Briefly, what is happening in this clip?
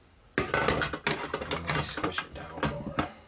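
Metal camp cookware clanking and clinking as a military-style canteen cup is handled, set down on a metal mess kit and its lid and wire handle fitted.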